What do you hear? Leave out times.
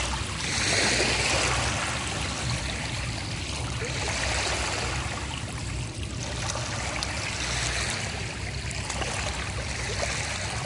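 Small waves lapping and trickling in shallow river water, with scattered small splashes and a low steady rumble underneath.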